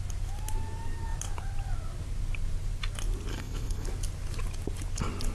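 Lock pick raking and probing the pins of a brass Sesamee padlock under medium to heavy tension: light, irregular metal clicks and scrapes, with a faint squeak about a second in. No pin has set yet.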